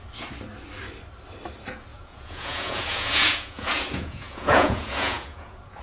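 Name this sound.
plastic strip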